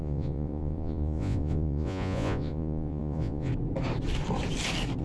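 Paper comic books being handled and laid down on a wooden table: soft paper rustling and sliding with a few light taps, rising to two brief rustles about one and a half seconds in and again about three and a half seconds in.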